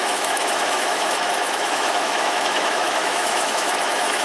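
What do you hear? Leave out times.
Milling machine spindle running while a shop-made two-inch, two-flute ball nose end mill plunges into aluminium: a loud, steady machine drone with hum tones and cutting noise.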